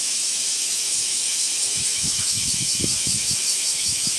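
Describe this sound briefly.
Summer cicadas buzzing in a steady, high-pitched chorus.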